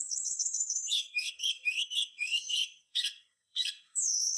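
Brown-chested jungle flycatcher singing: a quick run of high twittering notes, then a string of lower warbled notes, a few separate notes, and a longer high note near the end.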